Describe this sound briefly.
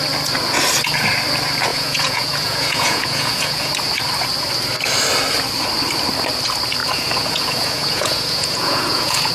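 Steady, high-pitched drone of forest insects, crickets or cicadas, with scattered small clicks and taps over it.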